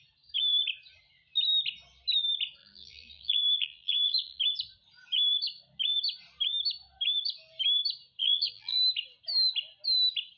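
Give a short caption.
White-rumped shama singing.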